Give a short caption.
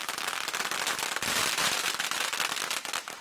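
Masses of firecrackers going off together in a dense, unbroken crackle of rapid, overlapping bangs.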